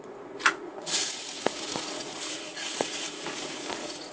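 Egg-dipped bread sandwich frying in oil on a hot iron tawa: a steady sizzle that starts about a second in. A few light utensil clicks sound over it.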